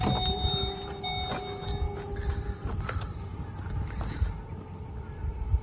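Power liftgate of a 2007 Lincoln Navigator L closing under its electric motor, a steady two-tone hum, with scattered footsteps.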